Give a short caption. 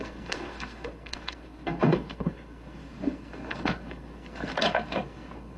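Scattered soft knocks, clatters and wet handling noises.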